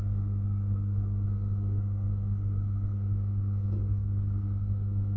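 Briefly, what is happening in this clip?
A steady electrical hum, a low tone with overtones, runs without change. A few faint taps and knocks come and go as pigeons land and move on the wooden boards.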